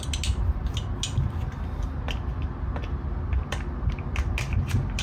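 Glock pistol parts being handled, a scatter of light clicks and clacks, about nine spread unevenly: the slide and barrel being fitted to the frame without the recoil spring guide rod.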